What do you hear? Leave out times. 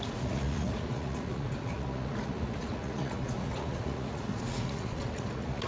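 An American bully dog eating pasta from a hand-held plate: wet chewing and lapping sounds.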